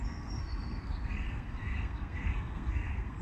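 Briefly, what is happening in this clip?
Spring birdsong: small songbirds repeat quick, high, downward-sliding notes throughout, and short clusters of clipped notes come now and then.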